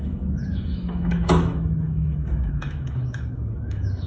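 A puppy at a closed wooden door: a few light knocks and rattles of the door, the loudest about one and a half seconds in, over a low steady hum, with short bird chirps in the background.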